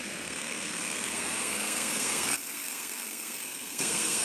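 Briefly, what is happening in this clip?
Several racing go-kart engines running together as the pack laps the track, a steady mixed engine noise.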